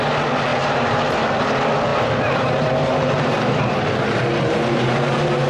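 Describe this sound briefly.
A field of Sport Mod dirt-track race cars running at racing speed, their V8 engines blending into a loud, steady drone.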